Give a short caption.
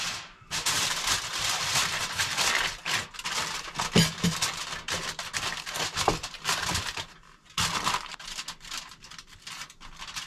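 Aluminium foil crinkling and crackling as a sheet is laid over a baking pan and crimped down around its edges.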